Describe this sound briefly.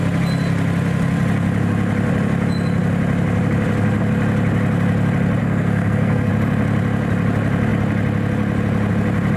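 Engine of a D2-class ride-on miniature diesel-outline locomotive running steadily at an even pitch while the locomotive moves along the track.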